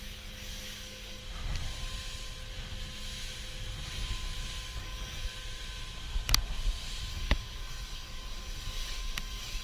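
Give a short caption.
Aluminium fishing boat running at speed through choppy sea.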